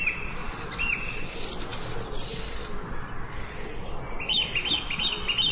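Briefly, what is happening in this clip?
Small songbirds singing: repeated short chirps and brief trilled phrases, with a fast, regular pulsing chirp going on steadily in the background.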